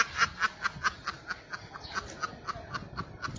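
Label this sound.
laughter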